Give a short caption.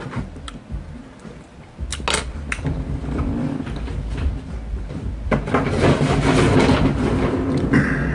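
Handling of takeout food and its paper wrapping.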